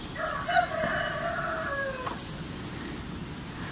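A faint, distant animal call: one drawn-out note of about two seconds that drops in pitch at the end, over quiet background.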